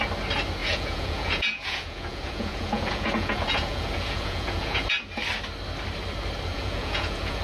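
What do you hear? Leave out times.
Coal being shovelled into a steam locomotive's firebox.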